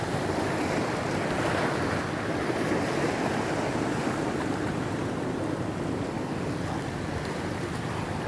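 Steady rush of sea waves and wind, with wind buffeting the microphone.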